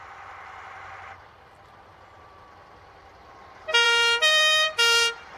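Fire engine's two-tone warning horns sounding from about three and a half seconds in: three loud blasts of about half a second each, stepping low, high, low in pitch.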